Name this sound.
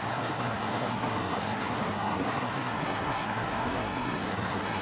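traffic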